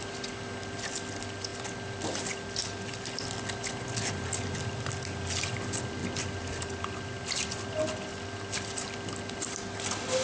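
Clear slime being stretched, folded and squeezed by hand: soft squelches with irregular sticky clicks and small pops, a few louder than the rest, over a faint steady hum.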